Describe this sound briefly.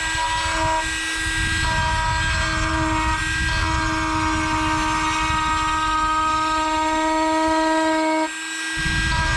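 Dremel rotary tool running with a steady high-pitched whine, its bit grinding a channel into a fiberglass fender for wires.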